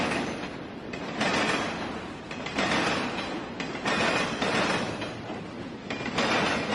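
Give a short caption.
Intermodal freight train of highway trailers on flatcars passing close by.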